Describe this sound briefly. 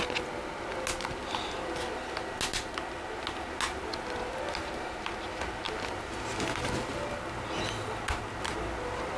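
Irregular clicks and light knocks of a laptop screen assembly being handled, its metal hinges and lid edge tapping against each other and the work mat, with a few sharper clicks standing out.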